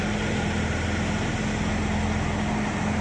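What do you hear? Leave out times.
Ghazi tractor's engine and the Diamond wheat thresher it drives, running together in a steady drone.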